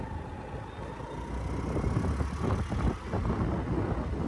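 Wind and road noise of a moving motor scooter heard from the pillion seat, with wind buffeting the phone's microphone. The noise is heaviest low down and runs steadily.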